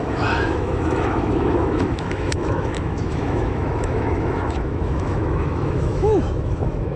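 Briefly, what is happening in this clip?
Steady wind rumble buffeting an action-camera microphone as the canoe is paddled along.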